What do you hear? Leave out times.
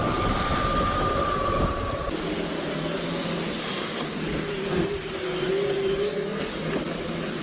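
Electric pit bike underway.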